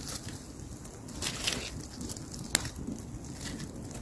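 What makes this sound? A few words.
campfire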